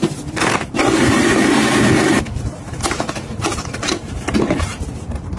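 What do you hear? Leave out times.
Toilet cleaning: a toilet brush scrubbing the foamy bowl, and a small flat mop scraping over the tile floor, in uneven strokes.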